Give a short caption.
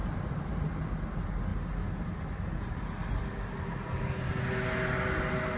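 Car driving in traffic, heard from inside the cabin: steady engine and road rumble.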